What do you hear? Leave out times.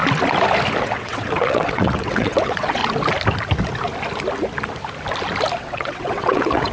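Lake water splashing and gurgling against a plastic kayak hull as it is paddled along, the hull cutting through the water. The splashing comes in uneven surges, with an occasional knock.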